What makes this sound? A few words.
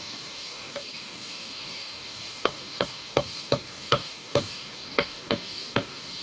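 wood chopping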